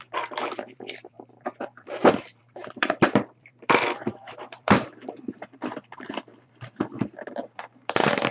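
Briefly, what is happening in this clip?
Cardboard shipping box being opened by hand: irregular rips and scrapes of the tape and cardboard flaps being pulled open.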